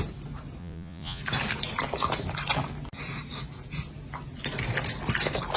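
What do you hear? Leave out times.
A dog chewing and biting raw meat and fish: quick runs of sharp chewing clicks, broken now and then by short pauses, over a faint steady low hum.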